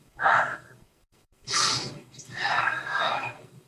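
A woman's breathing: a few soft, audible inhales and exhales with the effort of repeated side sit-ups.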